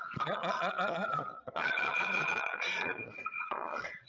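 Audio looping back through a video call: a steady high feedback whistle held over warbling, distorted echoes, with a short break about one and a half seconds in.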